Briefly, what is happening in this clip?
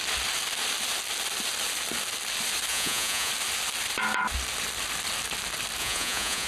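Chillies, green leaves and ground spices sizzling as they fry in hot oil in a large metal wok, a steady hiss. It drops out abruptly for an instant a few times.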